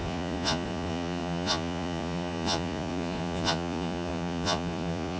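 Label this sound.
clock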